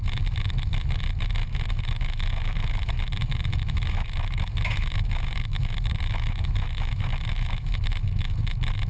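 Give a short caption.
Škoda Felicia rally car driven hard on a gravel course, heard from inside the cabin: the engine running under load with the rumble and rattle of tyres on loose gravel.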